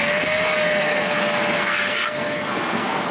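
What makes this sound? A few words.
vacuum cleaner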